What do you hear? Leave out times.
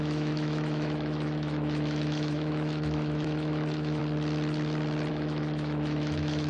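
Single-engine propeller airplane's engine running steadily, an even drone that holds one pitch throughout.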